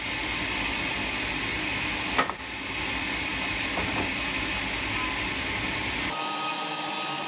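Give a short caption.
Circular table saw running and cutting through a thick block of red hardwood, a steady machine hum under the noise of the blade in the wood.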